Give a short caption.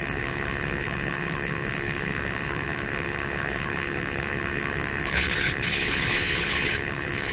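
Traxxas Summit RC truck's electric motor and gear train whining steadily while driving over sand, heard through a camera mounted on the truck.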